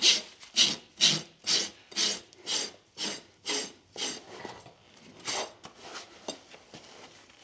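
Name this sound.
hoof rasp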